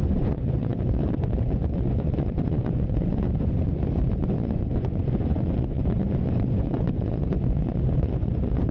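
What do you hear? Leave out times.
Indian motorcycle running steadily at cruising speed, its engine mixed with heavy wind rushing over the camera microphone.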